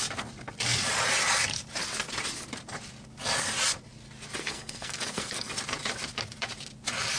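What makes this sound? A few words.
knife sharpener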